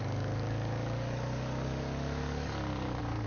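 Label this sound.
motorcycle engine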